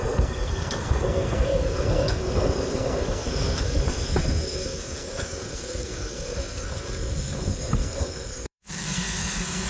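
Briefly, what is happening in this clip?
Welsh Highland Railway narrow-gauge Garratt steam locomotive pulling its train in with a low rumble and light clicks of wheels over the rails. After a cut, the engine stands hissing steam.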